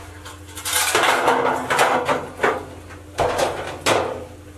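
Thin sheet-metal cage trays clattering and scraping against each other as they are handled and stacked. There is a long rattling clatter, a sharp clank about two and a half seconds in, then another clatter, over a steady low hum.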